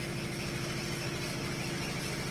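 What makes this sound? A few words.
truck engine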